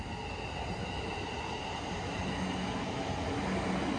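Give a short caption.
Electric train running past on the tracks: the rumble of the wheels under a steady high whine.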